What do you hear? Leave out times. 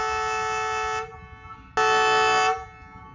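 ZCU20 diesel locomotive's air horn sounding two blasts.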